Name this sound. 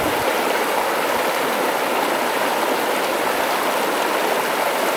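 river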